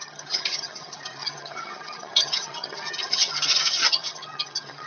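Thick pea-and-potato chhole curry simmering in a pot, its bubbles popping in quick, irregular crackles that grow denser about three to four seconds in. A steady low hum runs underneath.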